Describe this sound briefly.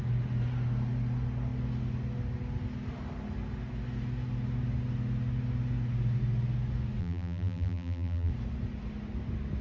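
Jet airliner passing high overhead.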